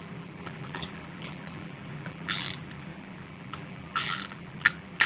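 Abu Garcia Cardinal third-generation S3000 spinning reel being worked by hand, with the crank turning its gears. There are faint mechanical clicks, two short rasps, and a couple of sharper clicks near the end.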